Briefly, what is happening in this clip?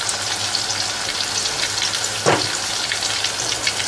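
Shrimp and onions frying in a pot, a continuous crackling sizzle, with a silicone spatula stirring and scraping through them.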